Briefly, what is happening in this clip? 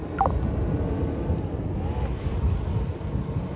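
Steady low rumble of wind and traffic noise.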